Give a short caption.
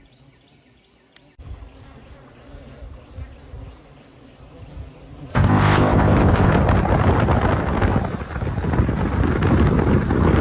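A quiet stretch with faint, rapid ticking.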